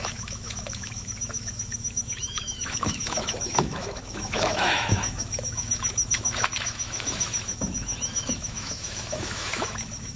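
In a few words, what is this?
water splashing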